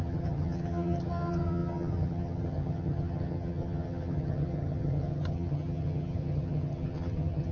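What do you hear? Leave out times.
Steady cabin roar of an Airbus A321 descending on approach, from its engines and the airflow around it, heard inside the cabin with a steady hum through it. A few faint clicks sound now and then.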